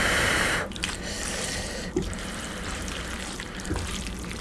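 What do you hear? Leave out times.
Creamy carbonara spaghetti being tossed with chopsticks and a wooden spoon: soft wet sounds of the sauced noodles and light clicks of the utensils against the pot.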